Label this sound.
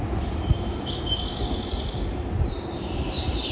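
chirping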